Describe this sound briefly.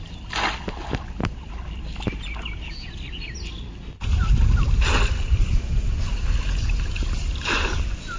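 Shallow river water splashing and sloshing as a bamboo polo fish trap is worked in it and lifted out dripping, with a few sharp splashes scattered through.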